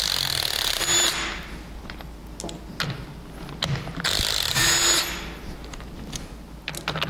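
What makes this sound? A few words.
impact wrench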